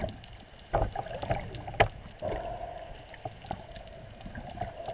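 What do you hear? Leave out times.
Muffled underwater sound picked up by a camera on a speargun: a steady wash of water movement broken by irregular knocks and clunks as the gun and shooting line are handled.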